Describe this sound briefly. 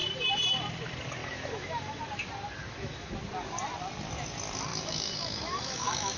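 Street traffic noise with a steady low hum and the background chatter of several people talking.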